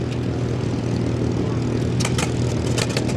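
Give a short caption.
General Motors FM-2 Wildcat's nine-cylinder Wright Cyclone radial engine and propeller running loud at high power through the takeoff.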